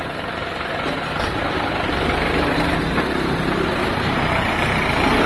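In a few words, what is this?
tractor engine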